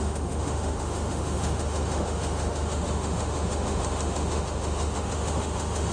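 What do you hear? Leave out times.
Heavy construction machine's engine running steadily at close range, a continuous low hum.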